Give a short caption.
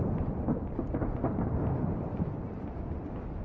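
Distant fireworks booming and rumbling with crackle.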